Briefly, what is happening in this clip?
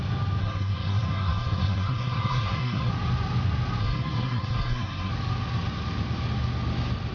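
Union Pacific diesel freight train at a grade crossing.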